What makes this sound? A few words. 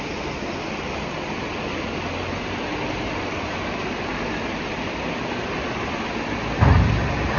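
wheel loader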